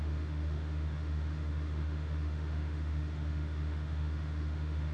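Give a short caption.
Diesel engine of a standing passenger train idling, a loud, steady, deep hum with a fainter hum an octave or two above.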